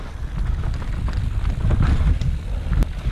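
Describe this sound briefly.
Wind rushing over a helmet-mounted camera's microphone as a mountain bike descends a dirt singletrack, with frequent knocks and rattles from the bike and its tyres rolling over roots and rocks.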